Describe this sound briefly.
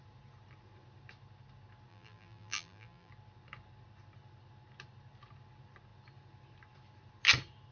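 Sparse clicks and knocks from working a CPU heat sink and its clips off a motherboard.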